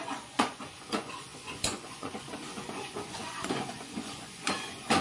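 A spoon stirring palak paneer gravy in a cooking pan, knocking sharply against the pan about five times, over a soft sizzle.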